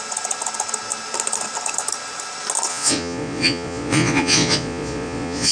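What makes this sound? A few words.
sanding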